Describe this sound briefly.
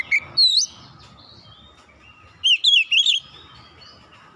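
Male Oriental magpie-robin (kacer) singing loudly in short bursts of rapid, sharp, high notes, the 'tembakan' shots.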